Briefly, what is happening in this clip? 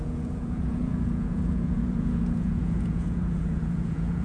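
Car engine and road noise heard from inside a moving car.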